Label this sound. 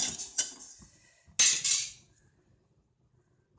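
ladle and pot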